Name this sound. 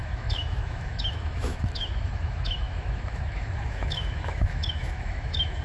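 bird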